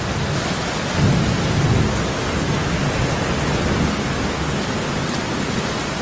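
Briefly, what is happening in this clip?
Floodwater rushing steadily across a paved road, with low rumbles coming and going.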